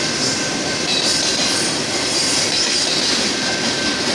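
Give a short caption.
Cars of a double-stack container freight train rolling past, with a steady rumble and hiss of steel wheels on rail.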